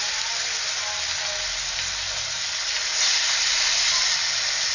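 Half a snapper sizzling as it fries in hot butter in a frying pan, a steady hiss that grows louder for about a second, roughly three seconds in.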